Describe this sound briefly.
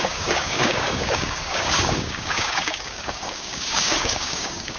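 Elephants spraying mineral dust over their bodies from their trunks.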